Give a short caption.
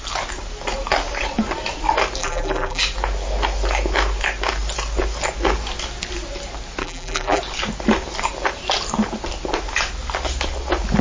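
A man chewing and biting as he eats chicken and rice with his fingers, with many small, irregular mouth clicks.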